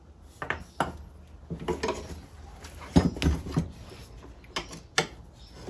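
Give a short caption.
A steel spanner clinks on the nuts and the metal motor-mount bracket of a Venco pottery wheel's drive assembly as the bracket is unbolted and the motor is shifted, giving irregular metallic knocks and clicks. A bird chirps faintly in the background.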